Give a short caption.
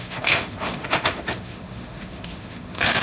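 A deck of tarot cards shuffled by hand.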